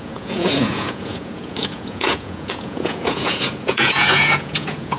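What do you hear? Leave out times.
A metal fork and spoon clinking and scraping against a plate as a shredded carrot salad with glass noodles is tossed and lifted.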